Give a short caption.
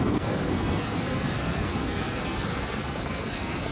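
Rain falling steadily.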